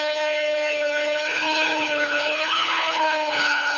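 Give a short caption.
Oscillating multi-tool with a metal-cutting blade plunge-cutting aluminum sheet: a loud, buzzing whine whose pitch sags and wavers as the blade is pressed into the metal.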